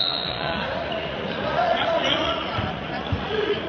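A referee's whistle blows one short, high blast of under a second, followed by the voices of people talking around the mat and a few dull thuds.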